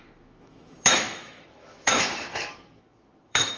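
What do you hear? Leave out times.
Hammer blows on a cone-tipped hammer set in the centre of a front wheel hub, driving the hub out of its steering knuckle: about eight sharp metal-on-metal strikes at an uneven pace, some with a brief ring.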